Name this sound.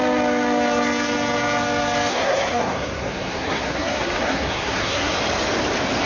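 freight train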